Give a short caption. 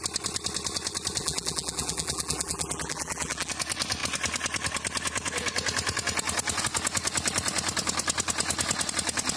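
Small irrigation pump engine running steadily on LPG from a gas cylinder, with a fast, even firing beat.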